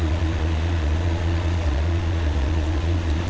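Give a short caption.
CSX freight train passing: the diesel locomotives' steady low engine drone grows as they approach and go by.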